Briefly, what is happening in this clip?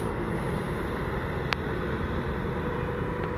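Air hissing as an air-line chuck is pressed onto a car tyre's valve during inflation, over a steady low rumble.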